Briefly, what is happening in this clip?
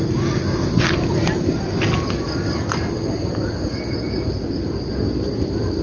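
Insects trilling steadily at a high pitch over a low background rumble.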